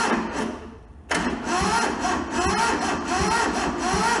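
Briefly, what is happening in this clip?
The diesel engine of a Toyota SDK4 skid steer is turned over by its starter motor in four bursts.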